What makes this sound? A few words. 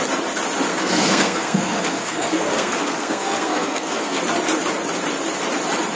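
wood fire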